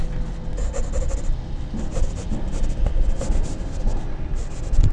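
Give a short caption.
Pencil scratching on drawing paper in quick shading and sketching strokes, picked up close by a microphone on the drawing hand's wrist.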